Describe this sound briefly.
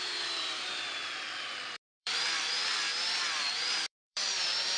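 Electric angle grinder with a sanding disc sanding a wooden axe handle: a steady high motor whine whose pitch sinks and wavers as the disc is pressed into the wood.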